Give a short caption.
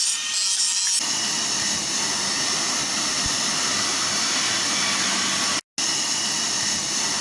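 A steel knife blade chopping into a plastic water bottle with a few sharp cracks.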